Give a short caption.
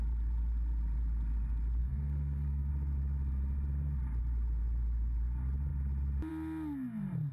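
Racing motorcycle engine heard close up from the bike itself.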